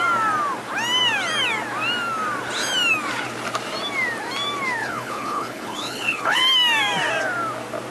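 Several young kittens mewing over and over in short, high calls that rise and fall in pitch, often overlapping. The loudest cry comes about six seconds in.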